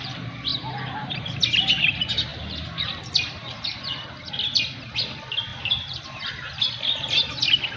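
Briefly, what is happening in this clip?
Several small birds chirping in the trees, a steady stream of quick, short calls overlapping one another, over a faint low hum.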